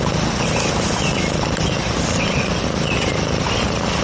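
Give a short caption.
Cat purring steadily and low.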